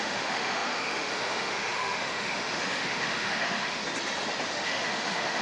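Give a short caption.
Freight train of covered hopper cars rolling past: a steady rumble and clatter of steel wheels on rail, with a faint high wheel squeal coming and going.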